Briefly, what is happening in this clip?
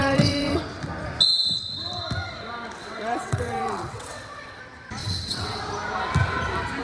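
A basketball bouncing on a hardwood gym floor during play, with players and people courtside calling out.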